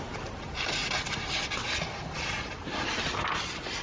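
Paper rustling and rubbing as a magazine page is turned and handled, with short rustles about half a second in and again about three seconds in.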